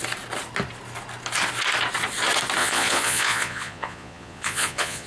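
A sheet of origami paper being folded and its crease pressed flat by hand: a run of crisp paper rustles and clicks, the loudest just under two seconds in.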